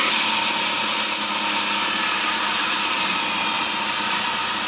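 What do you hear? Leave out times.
Stationary engine driving a bandsaw sawmill, running steadily and unloaded with no cut being made.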